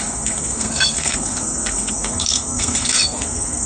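Light metal clinks and taps as steel chain-link fence fittings are handled against a galvanized steel pipe rail, a few separate strikes with the loudest about two and a half seconds in.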